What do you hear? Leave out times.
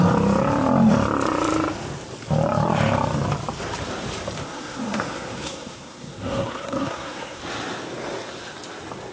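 Lions growling in several loud bouts while defending a buffalo kill.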